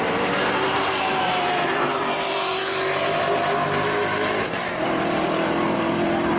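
1971 Chevrolet Camaro drag car and a Ford Mustang launching side by side and accelerating hard down a drag strip, engines at full throttle. The engine note drops briefly about four and a half seconds in, then carries on at a new steady pitch.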